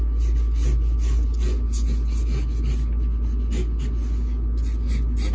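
Sharpie marker scratching and rubbing on drawing paper in many short, irregular strokes as a dark area is scribbled in, over a low steady hum.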